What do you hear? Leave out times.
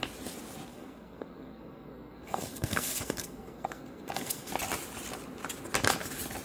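Paper rustling and crackling as a folded printed instruction leaflet is handled and its pages turned, over a steady low hum.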